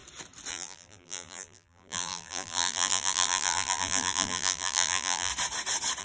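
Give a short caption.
Angle grinder with a wire wheel scouring rust and old paint off a cast-iron vise part, its whine wavering as it is pressed into the metal.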